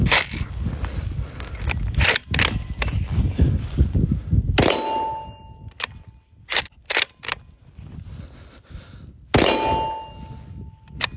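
Two shots from a DSR-1 bolt-action rifle in .300 Win Mag, about five seconds apart. Each is followed by a short, clear ringing tone as a steel target is hit. Sharp metallic clicks of the bolt being worked come before and between the shots.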